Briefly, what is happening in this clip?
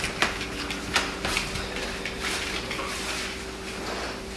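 A few light knocks and rustles as a person moves about and sits down in a wicker chair with a laptop.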